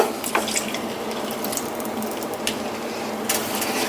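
Milk being poured into a pan of cooked roux and stirred with a wooden spoon, with a couple of light knocks near the start.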